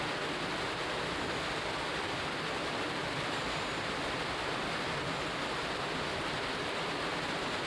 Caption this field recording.
wasserlauf der anger, wasserantrieb des cromford museums, - soundmap nrw, project: social ambiences/ listen to the people - in & outdoor nearfield recordings